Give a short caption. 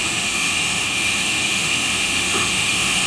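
Sawmill band saw running steadily, its blade ripping wooden planks into battens as they are fed through, with a loud, high-pitched whine over the noise of the cut.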